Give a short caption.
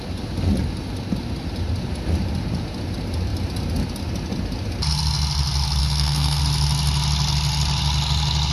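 Small diesel switcher locomotive running as it slowly moves a string of covered hopper cars.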